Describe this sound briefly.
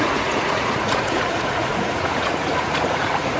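Shallow stream rushing and babbling over rocks, a steady wash of running water.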